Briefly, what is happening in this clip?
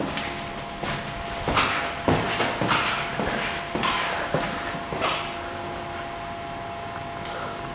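Irregular knocks and clicks of a door being handled.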